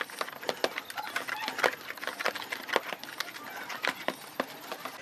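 A hand stirring and squishing a wet bait batter of crushed pellets, egg and coconut milk in a plastic bowl: irregular soft wet clicks and slaps, several a second.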